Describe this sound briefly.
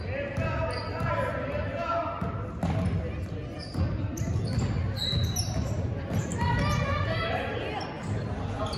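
A basketball dribbling on a hardwood gym floor, with shouting voices through the echoing gym.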